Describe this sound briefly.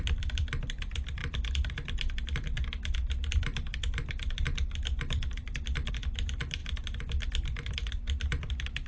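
Fast continuous typing on an F2-84 mechanical keyboard with lubed, linear Cherry MX Black switches fitted with 65 g springs, in an aluminium plate, under GMK keycaps.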